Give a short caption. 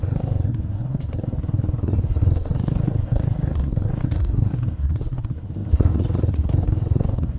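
Dirt bike engine running under load as it is ridden, heard from on the bike, its revs rising and falling over and over, with rattling and clatter from the bike over rough ground.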